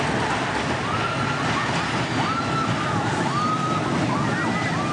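Small steel kiddie roller coaster's train running along its track with a steady rumble of wheels, and a run of short high squeals that rise and fall from about a second in.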